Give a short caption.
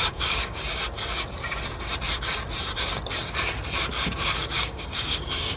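Alcohol wipe scrubbed hard back and forth over a grimy car chassis rail: quick, repeated scratchy rubbing strokes.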